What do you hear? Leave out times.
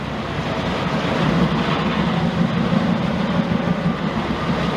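Boat engine running steadily, heard from inside the cabin as a loud, low drone.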